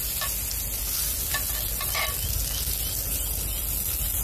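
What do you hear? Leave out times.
Hot dog sausages sizzling in a small frying pan set on the embers of a campfire.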